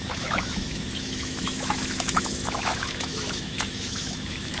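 Hands sloshing and groping through shallow muddy paddy water, with scattered small splashes, drips and wet clicks.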